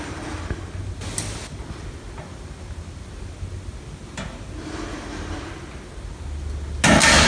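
Dial combination padlock on a metal locker being turned: a few faint clicks from the dial, then, a little before the end, a sudden loud metallic clack as the lock is pulled open.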